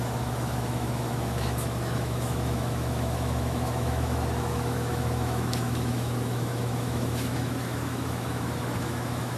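Steady low mechanical hum, even and unbroken, with a faint higher steady tone above it and a few faint clicks.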